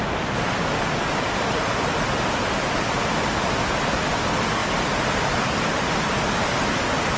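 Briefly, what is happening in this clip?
Mountain stream and small waterfall: a steady rush of water splashing and tumbling over rocks.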